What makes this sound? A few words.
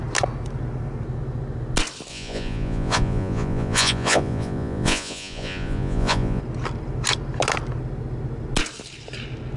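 rifle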